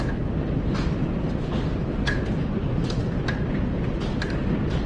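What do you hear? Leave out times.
Heavy hail falling: a dense, steady roar of hailstones, with many sharp, irregular clicks of single stones striking hard surfaces close by.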